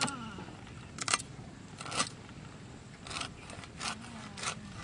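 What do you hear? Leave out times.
Whole hilsa fish being scaled against the metal blade of a boti: short, irregular scraping strokes in quick clusters as the scales are rasped off.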